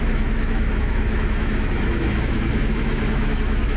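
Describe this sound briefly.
Delivery truck's engine running steadily with a low rumble.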